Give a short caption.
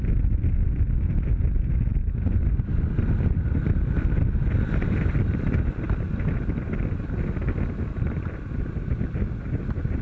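Honda CB500 parallel-twin motorcycle ridden at speed, its engine heard under heavy wind buffeting on the onboard camera's microphone.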